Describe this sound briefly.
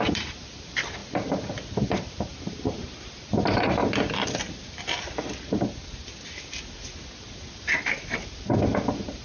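Hand-operated arbor press crimping rivets into a Kydex sheath's straps: short clacks and knocks of metal on metal as the ram is brought down and the pieces are handled.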